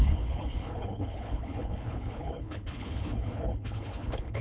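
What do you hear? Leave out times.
2008 Ford Transit van's engine heard from the driver's seat: a low steady running sound with irregular clicks and knocks.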